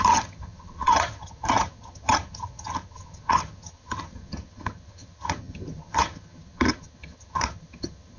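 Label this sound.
chewing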